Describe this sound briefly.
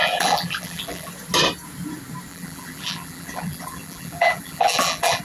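Chicken curry bubbling and spitting as it cooks down in an aluminium pan while a spatula stirs it, with a steady patter of small crackles.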